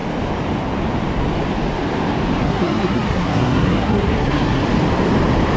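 Ocean surf washing onto a sandy beach, a steady rushing that swells gradually, with wind rumbling on the microphone.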